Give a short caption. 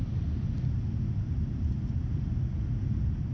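Steady low rumble of a Boeing 787-9's engines and airflow, heard inside the cabin as the airliner climbs after takeoff.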